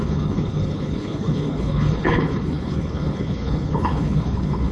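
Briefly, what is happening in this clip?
Pour-over coffee brewing in a plastic drip-filter cone: hot water poured from a kettle onto the grounds and trickling through the paper filter, with a steady wash of sound.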